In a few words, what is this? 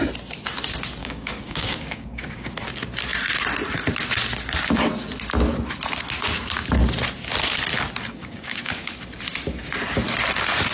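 paper towel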